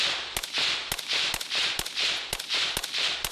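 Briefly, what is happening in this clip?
Suppressed Steyr AUG bullpup rifle fired rapidly in semi-auto.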